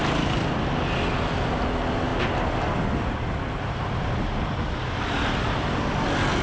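Steady rush of wind on the microphone mixed with vehicle and road noise, a deep even rumble from a camera moving along a road.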